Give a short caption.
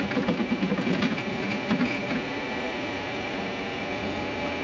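Heavy diesel engine running steadily at low revs, a constant hum with a buzzing edge.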